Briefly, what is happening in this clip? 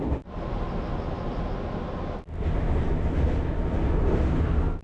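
Running noise of an electric commuter train heard from inside the car: a steady low rumble of wheels on rail, broken by several abrupt cuts.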